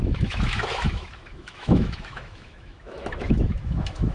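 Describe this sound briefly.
Wind buffeting the microphone and sea water splashing around a small fishing boat in rough sea, swelling and easing in gusts.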